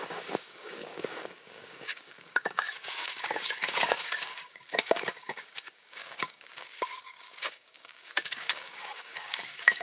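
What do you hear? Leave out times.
Snow crunching and a padded winter suit rustling as a person kneels and shifts about, with a reindeer hide being moved and shaken out.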